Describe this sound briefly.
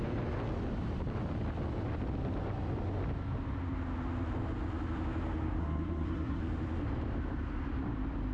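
Motorcycle engine running on the move, its pitch rising and falling a few times as the rider eases on and off the throttle, over a steady low rumble.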